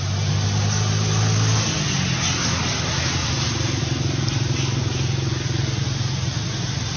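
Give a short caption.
A motor engine running steadily nearby.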